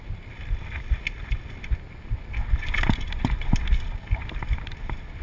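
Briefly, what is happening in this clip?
Downhill mountain bike rattling over a rough trail, with irregular knocks and clatters from bumps, over a fluctuating low wind rumble on a chest-mounted GoPro's microphone.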